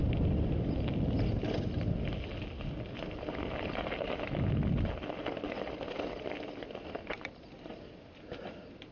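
Wind buffeting the action camera's microphone while riding a bicycle, dying away as the bike slows and rolls to a stop, with a brief louder gust about halfway and scattered clicks and rattles from the bike toward the end.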